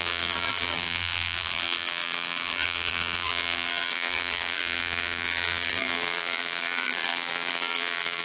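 Electric angle grinder running with its disc grinding against a steel sheet, a steady loud scraping whine that dips briefly about a second in.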